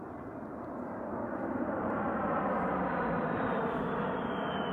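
A-10 Thunderbolt II's twin turbofan engines passing low overhead: a broad jet roar that builds over the first two seconds, with a high whine that slowly falls in pitch in the second half.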